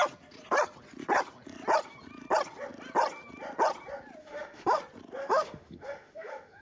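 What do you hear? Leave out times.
Belgian Malinois whining in wavering high calls.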